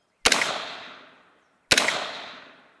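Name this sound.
rifle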